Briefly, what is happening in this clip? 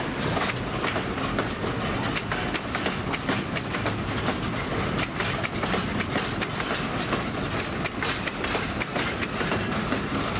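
A train of empty three-foot narrow-gauge steel hopper cars rolling past, its wheels clicking and clanking over the rail joints in a steady run of knocks over a rumble.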